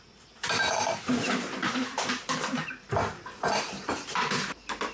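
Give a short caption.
Kitchen clatter of breakfast being handled: a spoon and bowl knocking on the counter and the cereal box being moved.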